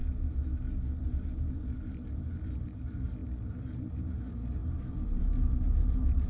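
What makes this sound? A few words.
soundtrack drone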